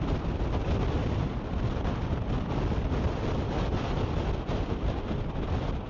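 Heavy wind buffeting the microphone held out of a fast-moving passenger train, over the train's steady running noise.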